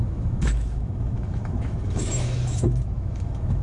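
Metal tools and mounting hardware clinking as they are handled: a sharp click about half a second in, then a jingling clatter of metal a little after two seconds, ending in another click, over a steady low rumble.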